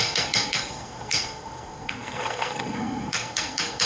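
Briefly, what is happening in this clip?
Hammer and chisel hand engraving.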